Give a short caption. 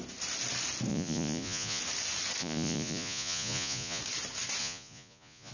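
Bengal kittens scrabbling and pouncing at a feather wand toy, with claws on a sisal scratching post: irregular bursts of rustling and scratching with short pauses between.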